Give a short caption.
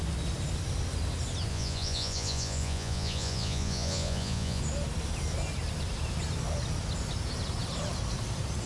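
Outdoor morning ambience.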